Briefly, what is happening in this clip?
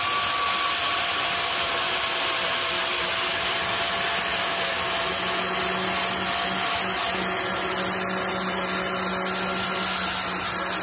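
Electric power tool running steadily with a motor hum, its abrasive working against the piece giving a rubbing, sanding sound.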